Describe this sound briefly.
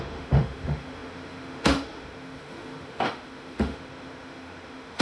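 Hammer blows on a wooden cabinet drawer box, about ten sharp knocks at an uneven pace, knocking the drawer apart.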